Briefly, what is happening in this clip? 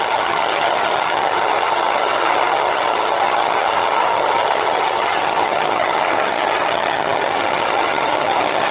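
Freight train of tank wagons rolling past behind a Newag Dragon 2 electric locomotive: a loud, steady noise of steel wheels running on the rails that carries on for the whole time the wagons go by.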